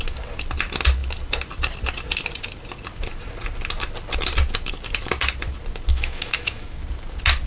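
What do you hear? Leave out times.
City rake scraped rapidly in and out of a Kryptonite Discus padlock's pin-tumbler keyway under tension, giving faint, irregular small clicks and scrapes as it bounces the pins.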